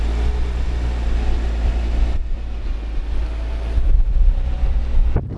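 Lexus GX550's twin-turbo V6 running low and steady as the SUV crawls through dirt ruts towing an off-road trailer. Near the end wind buffets the microphone.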